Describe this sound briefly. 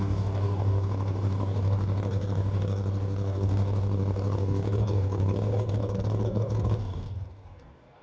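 Race vehicle engines idling steadily under crowd chatter, in several cuts that change the engine note abruptly.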